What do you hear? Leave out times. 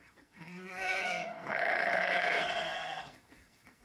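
Livestock bleating.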